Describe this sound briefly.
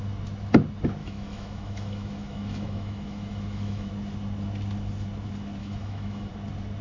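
Aerosol paint can being shaken.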